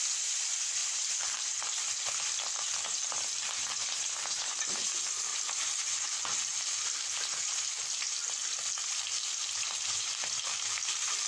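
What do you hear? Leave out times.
Fish steaks frying in hot oil in a wok.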